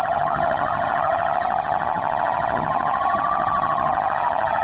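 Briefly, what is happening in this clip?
Several fire truck sirens sound together, overlapping slow rising-and-falling wails.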